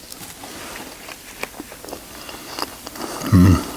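A man chewing a mouthful of meatballs with mashed potato, with faint irregular clicks and mouth noises. Near the end he gives a short hummed "mhm".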